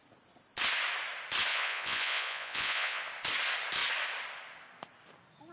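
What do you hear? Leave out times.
A shot timer's start beep.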